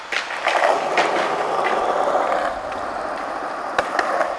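Skateboard wheels rolling steadily on concrete, with a few scraping strokes from the pushing foot in the first second or so. About four seconds in come two sharp clicks in quick succession, the loudest sounds.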